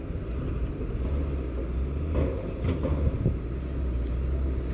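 Heavy diesel engine of earthmoving machinery running with a steady low drone.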